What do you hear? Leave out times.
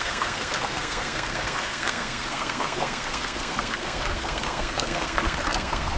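Shallow stream trickling over rock slabs and stones, a steady rush of running water.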